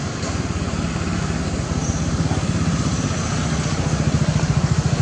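An engine running steadily with an even low pulse, growing louder from about two seconds in.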